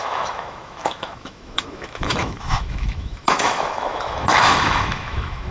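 Two shots from a Browning Silver Hunter 12-gauge semi-automatic shotgun, about a second apart, the second trailing off in a long echo. Fainter knocks come before them.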